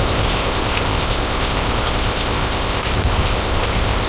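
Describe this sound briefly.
Steady rain ambience, an even hiss of rain on a surface with scattered sharp ticks.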